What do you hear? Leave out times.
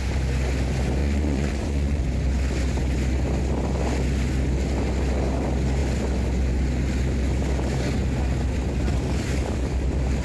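Boat engine running steadily at cruising speed, with water rushing past the hull and wind buffeting the microphone.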